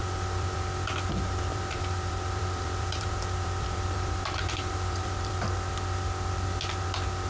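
Computer keyboard keys tapped slowly and unevenly, a handful of single clicks with a quick run of several about halfway through, over a steady background hum.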